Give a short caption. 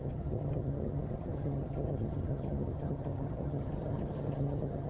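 Taff Vale Railway No.85, a 0-6-2 steam tank locomotive, running along the line, heard on board close to the boiler: a loud, steady rumble of the engine and wheels on the rails.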